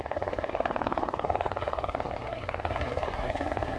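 Helicopter rotor blades beating in a fast, even pulse over a low engine hum, growing louder over the first second and then holding steady.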